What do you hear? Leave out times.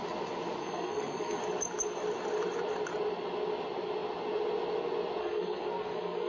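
Cincinnati Toolmaster 1C milling machine running with its spindle turning, drilling a hole through a thin metal plate with a twist drill. It makes a steady mechanical hum with a constant high whine over it.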